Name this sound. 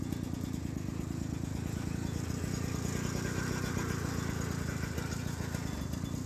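tiller engine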